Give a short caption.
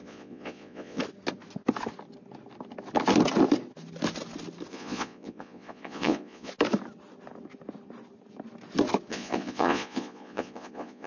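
A thin clear plastic storage box, 65-litre size, being handled and shifted about on a cardboard-covered workbench: irregular scrapes, rustles and knocks of plastic against cardboard, some sharp and several loud.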